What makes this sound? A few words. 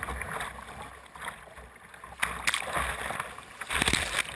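whitewater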